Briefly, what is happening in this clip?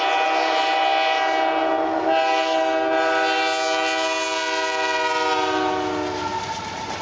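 Canadian Pacific Holiday Train's diesel locomotive air horn sounding a chord.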